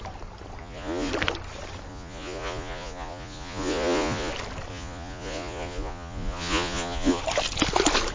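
Creek water splashing and sloshing as a hooked brown trout is drawn in and scooped into a landing net. The splashing grows louder and busier about six and a half seconds in.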